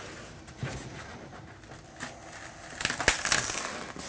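Foam board rustling and creaking as it is handled. Then, over the last second and a half, louder crackling and tearing as the glued foam-board wing is pulled up out of the wooden jig: its paper facing is tearing where glue has stuck it to the jig.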